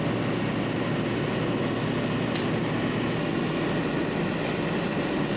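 Steady mechanical hum filling a semi-truck cab, even and unbroken, with two faint clicks in the middle.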